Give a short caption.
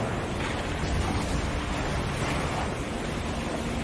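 Stormy open sea: a steady rush of wind and waves.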